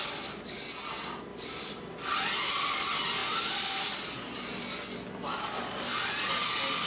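Small DC gear motors of a wheeled Arduino robot kit whining as the robot drives, cutting out briefly several times and winding back up, the pitch gliding up and down as it stops and turns.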